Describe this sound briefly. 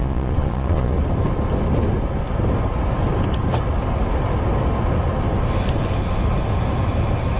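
Steady city road traffic with a heavy low rumble, recorded from a moving bicycle.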